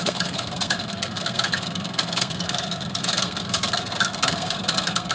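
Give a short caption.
Motorised coil-winding machine running steadily as it winds copper wire onto a ceiling fan stator's running coil: a steady hum with a fast rattle.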